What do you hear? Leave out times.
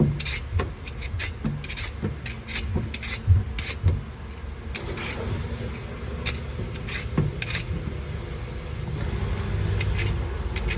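Potatoes being peeled by hand.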